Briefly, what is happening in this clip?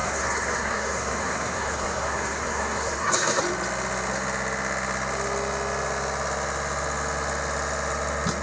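A 2007 Komatsu SK1020-5N skid steer's Yanmar 3.3-litre four-cylinder diesel running, its note shifting several times as the machine is worked.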